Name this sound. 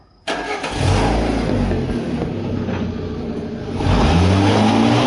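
car engine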